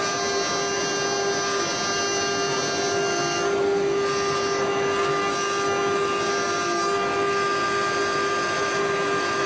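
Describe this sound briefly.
Spindle of a 3030 CNC engraving router running steadily while its engraving bit cuts into a metal medallion: a continuous whine made of several held tones over a hiss of cutting.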